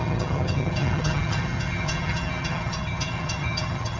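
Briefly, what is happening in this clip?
A Wisconsin & Southern freight train's EMD SD40-series diesel locomotive sounds its air horn in the grade-crossing pattern: long, long, short, long.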